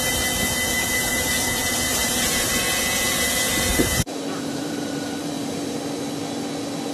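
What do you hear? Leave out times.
A CNC milling machine cutting a metal part under flood coolant: a steady, loud hiss of spray and cutting with a high, steady whine.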